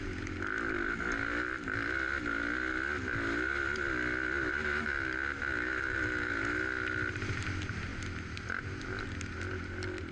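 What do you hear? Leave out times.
ATV engine running while riding a rough trail, its revs rising and falling, with a high steady whine that cuts out and comes back several times.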